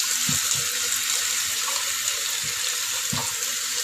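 Steady sizzling hiss of basmati rice and whole spices frying in hot ghee in an aluminium pressure cooker, with a few faint soft knocks.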